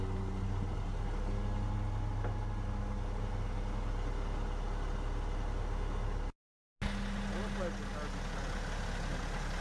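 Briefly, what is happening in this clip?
Refuse truck's engine idling steadily.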